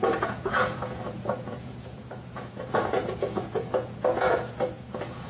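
Several light metallic taps and clinks in small groups, a few of them ringing briefly, over a faint steady shop hum.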